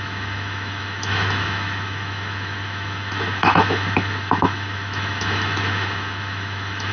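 Sharp clicks from working a computer mouse and keyboard: a loud close pair about halfway through, then three lighter ones, with faint high ticks scattered around them. A steady low electrical hum runs underneath.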